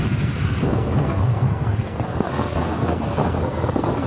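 Wind buffeting the microphone of a phone filming from a moving vehicle at road speed, a loud steady rush heavy in the low end, with vehicle and road noise mixed in.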